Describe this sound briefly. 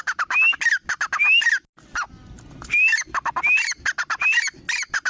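Grey francolin (teetar) calling loudly.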